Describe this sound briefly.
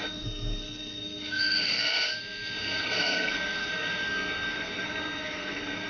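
Machine tool running with a steady high whine.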